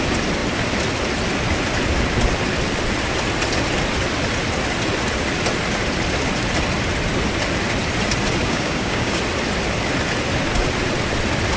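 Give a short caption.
Heavy rain falling steadily.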